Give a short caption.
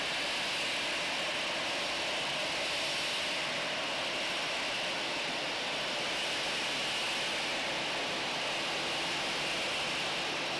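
Twin jet engines of an Airbus A320 at taxi power as the airliner rolls past close by.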